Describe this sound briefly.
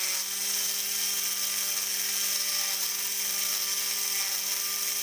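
Electric drill running at a steady pitch, a low hum with a high hiss, as its bit grinds a 3 mm hole into an 8 mm ruby ball.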